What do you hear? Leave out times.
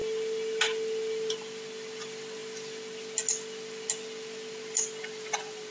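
Scattered sharp clicks of computer keys and mouse buttons, about a dozen at uneven spacing, as a terminal command is entered.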